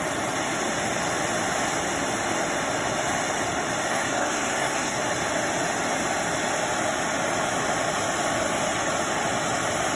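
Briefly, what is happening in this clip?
MAP gas hand torch burning with a steady, even hiss, its flame heating a small O-1 tool-steel blade up to hardening heat for a quench.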